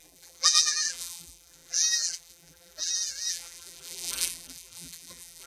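Young lamb bleating three times, each a short, high, quavering call about a second apart.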